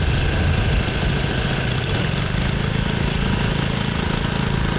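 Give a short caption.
Small petrol engines of walk-behind greens mowers running steadily as they cut a putting green, with a steady high whine over a low drone.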